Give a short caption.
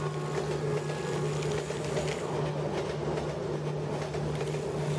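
Motorized plastic toy steam locomotive running around its plastic track pulling loaded flatcars, its small motor and gears whirring with a steady hum.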